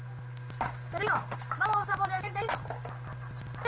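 A plastic water bottle, partly filled with water, lands on a table in a bottle flip. There is a knock about a second in and a sharp, loud hit about two-thirds of the way through, with brief voice sounds in between and at the end.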